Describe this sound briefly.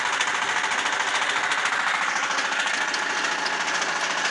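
Shifeng SF350L tractor's diesel engine running under load as it pulls a 1.4 m rotary tiller through the soil.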